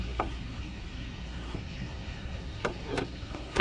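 Handling noise: a few sharp clicks and crackles over a low steady background, most of them in the second half.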